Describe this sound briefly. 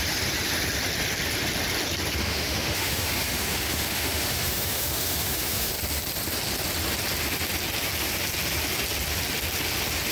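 Heavy rain pouring onto a wet city street, a steady rushing hiss.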